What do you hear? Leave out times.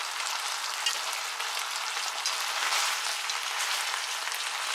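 Chicken wings sizzling and crackling in a frying pan as their sweet soy-and-sake braising liquid reduces.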